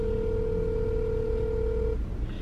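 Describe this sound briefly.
Telephone ringback tone playing through a phone's speaker.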